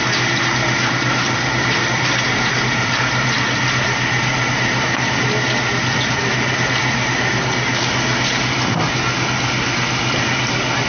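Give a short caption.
Tap water running steadily from a hose onto a gutted parrotfish and the cutting board as its belly cavity is rinsed and rubbed clean by gloved hands. A few small knocks.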